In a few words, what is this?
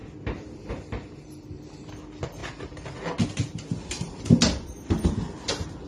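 dog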